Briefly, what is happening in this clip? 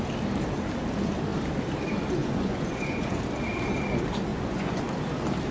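Steady murmur of a large crowd of spectators around a racecourse paddock, many voices blurred together with no single voice standing out.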